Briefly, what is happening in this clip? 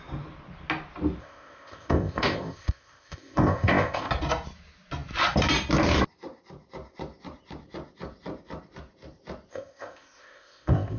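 Rimu boards being worked by hand: knocks and scraping of wood on wood.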